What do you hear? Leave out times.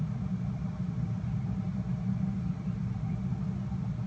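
Steady low hum of a reef aquarium's running pumps and equipment, with a faint hiss above it.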